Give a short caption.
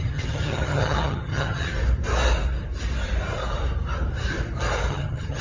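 A kettlebell lifter breathing hard.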